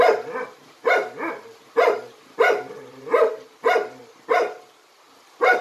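A Jindo dog barking repeatedly: about eight loud, sharp barks, one every second or less, with a short pause before a last bark near the end.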